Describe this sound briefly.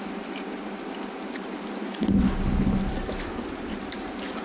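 Close-up eating sounds.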